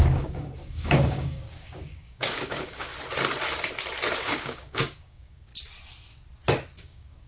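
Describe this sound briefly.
Hand work on a steel wall plate and tools: rustling and scraping.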